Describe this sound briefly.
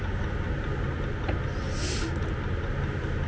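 A steady low mechanical hum with a few sharp clicks as small metal wire terminals are handled on a rubber bench mat.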